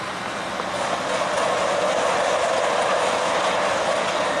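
Fairground ride running with a rolling, rushing noise that swells about a second in and fades near the end.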